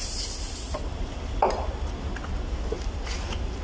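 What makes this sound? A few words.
rubbing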